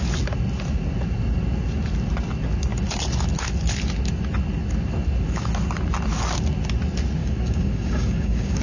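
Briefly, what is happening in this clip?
Plastic double-disc CD jewel case being handled and opened by hand: scattered clicks, taps and scrapes of the plastic.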